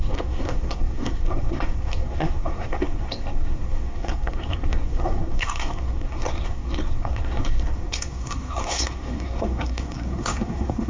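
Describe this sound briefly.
A person chewing and biting food close to the microphone: many small irregular clicks and crunches over a low steady hum.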